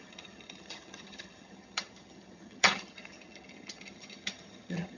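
Plastic DVD case being handled and snapped open: a few sharp plastic clicks, the loudest near the middle, and a duller knock near the end.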